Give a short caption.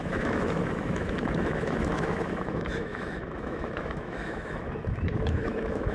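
Mountain bike ridden along a dirt singletrack trail: steady wind rush on the camera microphone over tyre noise, with frequent low thumps from bumps in the trail.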